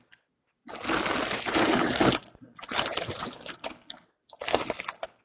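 Clear plastic bag around a folded jersey crinkling as it is handled and turned over, in three bursts of rustling with short pauses between.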